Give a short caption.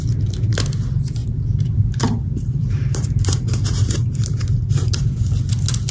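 Glue dots being peeled off their backing strip and pressed onto cardboard tubes: scattered soft clicks and crinkles over a faint steady low hum.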